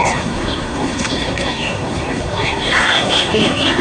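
Wild birds calling, with a quick run of about six repeated chirps about three seconds in, the loudest part; faint clicks of eating by hand from a steel plate sound between the calls.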